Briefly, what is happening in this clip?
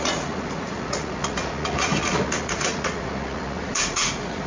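A stainless steel mesh sieve of flour clinking and knocking against the rim of a stainless steel mixing bowl as flour is sifted into the batter. There are a dozen or so sharp metallic taps at uneven intervals.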